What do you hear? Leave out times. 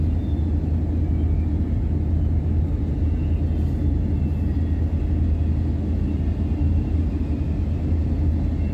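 Steady low rumble of a car driving along a road, without a break.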